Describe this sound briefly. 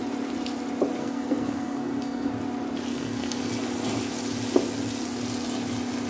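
Onion and spice masala sizzling in hot oil in a pan while a spatula stirs it, with a few sharp clicks along the way.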